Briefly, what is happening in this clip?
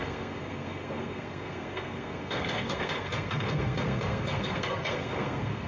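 Excavators demolishing a concrete highway bridge.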